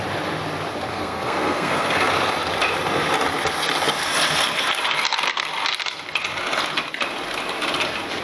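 Model train running on the layout track, its wheels clattering and clicking over the rails, dipping briefly about five and a half seconds in.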